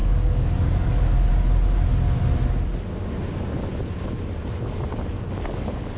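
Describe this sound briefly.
A passenger ferry's engine runs as a steady low drone, with wind buffeting the microphone and water rushing past the hull.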